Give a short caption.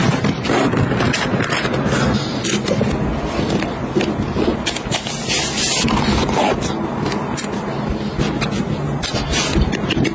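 Close handling sounds of packing: irregular clicks, taps and scrapes as a folding plastic clothes hanger and folding sunglasses are opened, snapped and folded.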